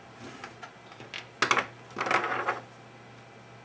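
Small metal screws clinking as they are unscrewed by hand from a VGA connector on a metal board housing: a sharp clink about one and a half seconds in, then a short clatter and a smaller click near the end, over a faint steady hum.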